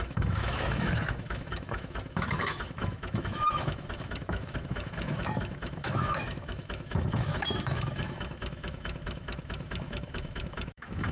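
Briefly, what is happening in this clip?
A vehicle engine running steadily.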